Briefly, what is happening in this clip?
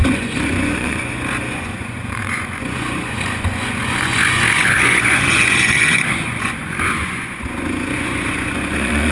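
Quad (ATV) engine revving up and down under hard riding, its pitch rising and falling, with surges and dips in loudness.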